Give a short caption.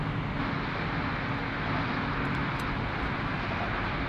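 Continuous noise of road traffic crossing a highway bridge: tyres and engines blending into one steady drone.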